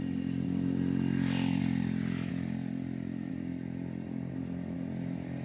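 Motor vehicle engine running with a steady low hum. A noisy swell, like a vehicle passing, peaks about a second in.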